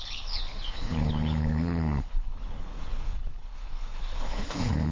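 A man snoring in his sleep: two long, low snores about four seconds apart.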